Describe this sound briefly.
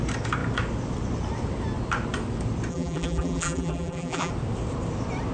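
Scattered small clicks and taps of a screwdriver working a patio screen door tension wheel's anchor clip, spreading its prongs to seat it on the frame peg, over a low steady hum.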